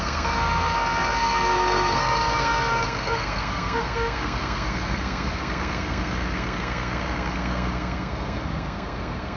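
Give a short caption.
John Deere farm tractors' engines running steadily as a line of them drives past, with horns sounding.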